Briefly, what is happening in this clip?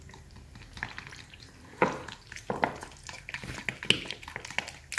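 A metal fork stirring batter in a glass bowl, with irregular clinks and scrapes of the fork against the glass as flour is mixed into beaten egg and milk.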